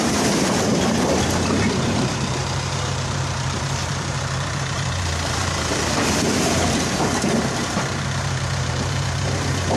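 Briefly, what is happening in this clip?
Mahindra 555 DI tractor's diesel engine running steadily, with a low even hum.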